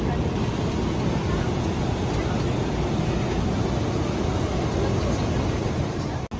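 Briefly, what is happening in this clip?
Steady cabin noise of a Boeing 777-200LR airliner in cruise: a dense, low rush of engine and airflow noise.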